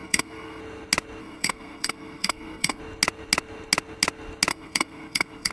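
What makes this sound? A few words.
computer mouse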